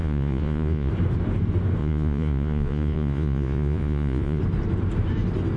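Steady road and engine noise of a moving car, heard from inside the cabin, heavy in the low end.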